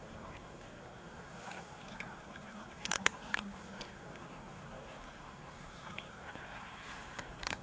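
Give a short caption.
Black cat crunching dry kibble: faint, irregular chewing crunches.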